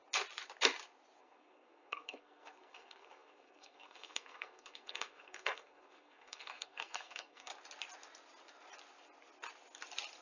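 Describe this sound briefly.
Sealed thin plastic bag of a model kit being slit open with a snap-off utility knife.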